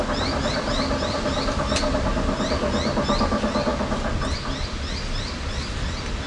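A steady low hum of an idling engine. Short rising bird chirps repeat several times a second over it.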